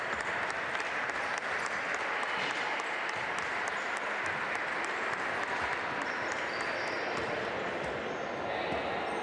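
Steady applause of many hands, with voices mixed in.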